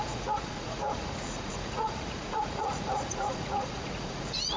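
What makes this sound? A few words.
birds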